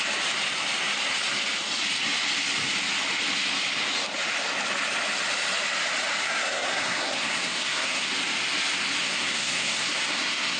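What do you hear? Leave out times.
Plastic kayak hull dragging over a concrete road as it is towed, a steady rough scraping hiss, mixed with the towing vehicle running and wind.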